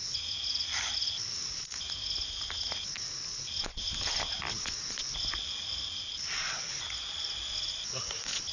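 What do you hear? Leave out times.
Crickets and other night insects chirping.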